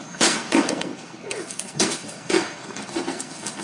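A few sharp knocks. Two come close together about half a second in, the first the loudest, and two more about two seconds in and two and a half seconds in.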